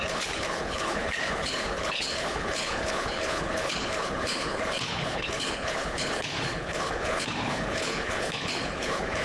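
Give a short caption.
Narrow-peened hand hammer striking a steel leaf on a square steel block.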